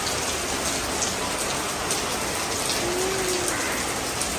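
Steady rain falling, an even hiss made of many small drop hits.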